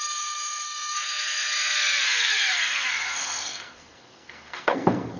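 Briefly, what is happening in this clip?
Makita RT0701C trim router.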